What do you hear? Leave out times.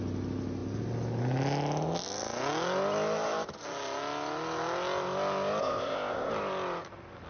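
A sports car's engine revving hard as it accelerates away, its pitch climbing and dropping back several times through the gears. After a sudden cut, a Lamborghini Murciélago's V12 runs steadily at low revs as it rolls slowly.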